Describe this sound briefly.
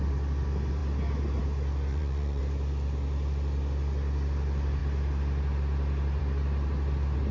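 Diesel engines of heavy construction machinery running steadily, a constant deep rumble.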